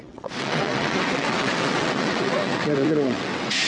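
A loud, steady rushing noise, like blowing air, that starts about half a second in, with a short brighter hiss near the end.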